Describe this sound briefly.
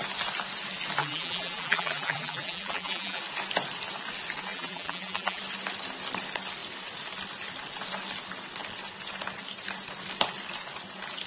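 Fish pieces shallow-frying in mustard oil in a kadhai over a high flame.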